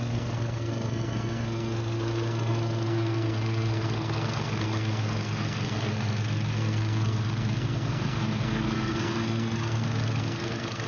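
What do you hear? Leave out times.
Kohler Command Pro CV224 single-cylinder engine on a Toro Timemaster push mower running steadily under load, mulching long (about 8 inch) grass. It holds its speed without bogging down.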